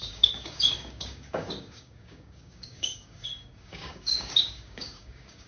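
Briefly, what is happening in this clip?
Rubber-soled sneakers squeaking in short chirps on a smooth tiled floor as two boxers move and shuffle while sparring, with a few sharp thuds of gloved punches and footfalls.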